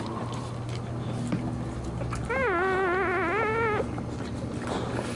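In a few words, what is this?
puppy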